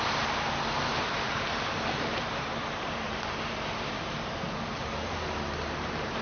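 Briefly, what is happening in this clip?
Road traffic noise with a steady low engine hum underneath.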